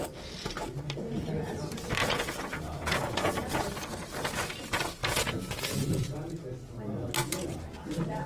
köln, antwerpener str. - wahl / electing
making the right choice...
27 September 2009, ~14:00